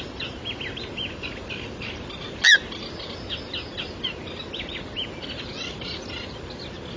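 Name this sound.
coot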